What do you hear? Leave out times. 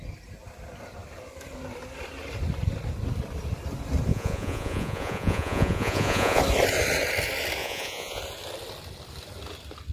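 Razor E90 electric scooter running on the road, its small chain-driven motor, drivetrain and wheels on tarmac, on about 12 volts.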